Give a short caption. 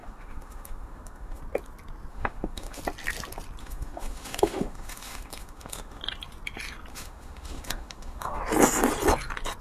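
Close-miked eating sounds: a metal spoon scraping marrow out of split roasted beef bones, with chewing of the marrow, heard as irregular short clicks and scrapes.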